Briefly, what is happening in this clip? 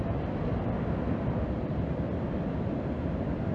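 Freight train cars rolling across a tall steel railroad trestle, a steady unbroken rumble of wheels on rail and bridge steel.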